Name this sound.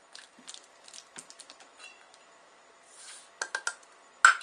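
hand mixer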